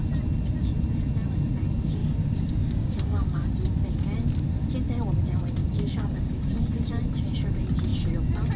Taipei Songshan Airport, Taiwan - Into the aircraft
Into the aircraft